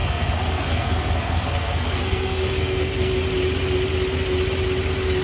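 A car engine idling: a steady low drone, joined by a steady higher hum about halfway through.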